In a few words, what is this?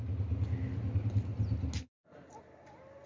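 motorcycle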